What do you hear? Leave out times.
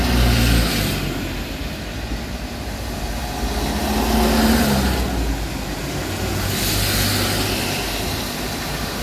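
Street traffic.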